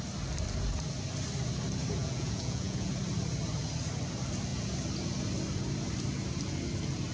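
Steady low rumble of outdoor background noise, like road traffic, with a brief low bump about half a second in.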